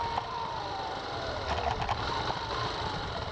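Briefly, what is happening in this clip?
Small motorbike engine running while riding.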